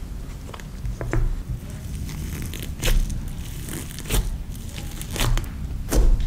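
Homemade slime studded with foam beads being stretched, poked and pressed by hand: faint sticky crackling with a few sharp pops scattered through, the loudest a little after five and a half seconds in.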